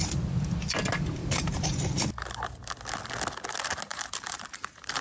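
Plastic bag rustling and crinkling as powdered pancake mix is shaken out of it into a bowl. The first two seconds are a steadier rustle, then a quick run of sharp crinkles.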